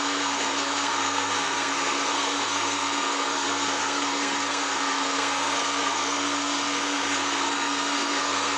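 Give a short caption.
Electric mixer grinder running at full speed, grinding tomato chutney in its steel jar with a steady motor whine.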